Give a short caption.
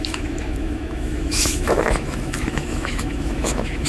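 Shih Tzu puppies tussling on a fabric dog bed and mouthing at a hand: scattered small rustles, scuffs and nibbling clicks, over a faint steady hum.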